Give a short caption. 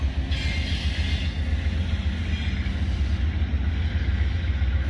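Amtrak GE Genesis diesel locomotives rolling slowly past, their engines a steady low rumble throughout.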